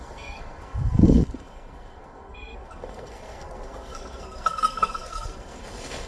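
Hunting dog's bell jingling with an uneven ringing that comes and goes from about four seconds in, after two short high clinks earlier on. A brief low rustle about a second in is the loudest thing.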